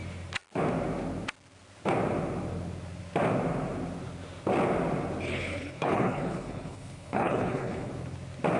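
A drum ensemble striking large barrel drums together in unison, one heavy stroke about every 1.3 seconds, each ringing on in the hall's reverberation before the next. Two sharp clicks come before the first stroke.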